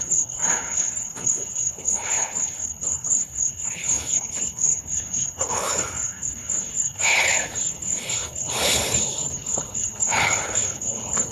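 Crickets chirping in a steady, rapidly pulsed high trill, with several short soft rushes of noise a second or two apart.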